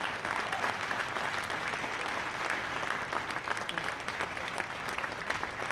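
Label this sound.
applause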